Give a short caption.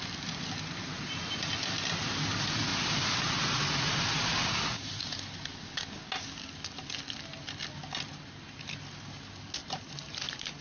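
Hands squeezing and crushing soft gym chalk into powder: a dry, crisp crunching and crackling with many small sharp crunches, over a low steady hum.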